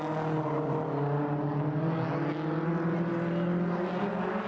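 Engines of several 1660 Modified stockcars running hard together in a pack, their overlapping notes steady and loud, dipping a little in pitch about two seconds in.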